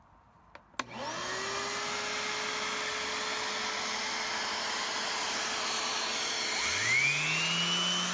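Shop vac switched on with a click about a second in, its motor spinning up with a rising whine and then running steadily. About seven seconds in, a DeWalt random orbital sander connected to the vac for dust collection starts up and spins up alongside it with its own rising whine.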